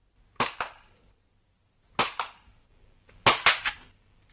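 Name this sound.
airsoft pistol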